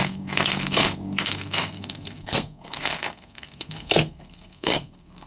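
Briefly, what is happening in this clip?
Thick fluffy slime full of small red beads being stretched, pressed and squeezed by hand, giving irregular sticky clicks, pops and crinkly crunches.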